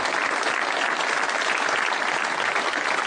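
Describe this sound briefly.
Studio audience applauding: a dense, steady clapping of many hands.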